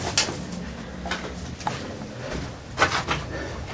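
Scattered soft knocks and scuffs from someone moving around and handling the camera in a small enclosed brick room, over a low steady rumble. A slightly louder cluster of knocks comes about three seconds in.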